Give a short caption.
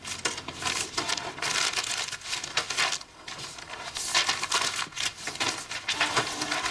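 Sheets of printer paper being grabbed and crumpled: an irregular crackling rustle with sharper crunches now and then.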